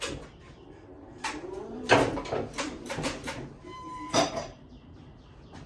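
A Big Joe battery-electric stacker forklift being moved, giving a run of irregular clicks and clunks, with a short squeak or beep about four seconds in.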